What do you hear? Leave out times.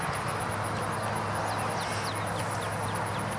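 Approaching BNSF diesel freight locomotive heard as a steady low engine hum, with insects keeping up a high, even pulsing trill.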